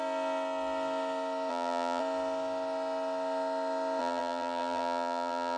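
Semi truck's multi-note air horn, a train-style horn, blowing one long steady chord that starts abruptly and holds without changing pitch.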